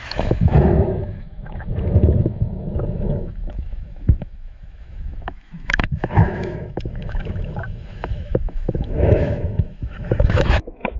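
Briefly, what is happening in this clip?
Muffled underwater sound: gurgling, rumbling water with irregular sharp knocks and scrapes throughout.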